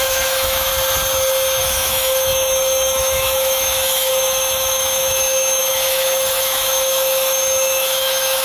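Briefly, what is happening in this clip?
Drill Master trim router running at a steady high whine while its V-bit cuts along the slot of an aluminium extrusion, with uneven scraping and rumbling as the metal is fed past the bit.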